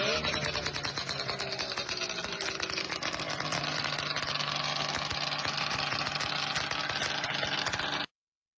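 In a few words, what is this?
snowmobile engine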